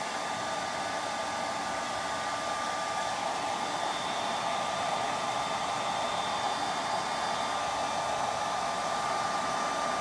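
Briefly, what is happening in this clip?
Handheld hair dryer running steadily at close range, blowing on wet paint on a canvas to dry it. A loud even rush of air with a steady whine on top.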